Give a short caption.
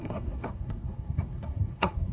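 Irregular plastic clicks and taps from hands working the bulb sockets and wiring of a pickup's tail-light housing.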